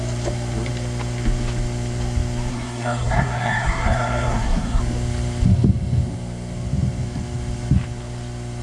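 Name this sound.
rooster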